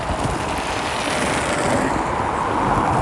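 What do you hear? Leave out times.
Street ambience on foot.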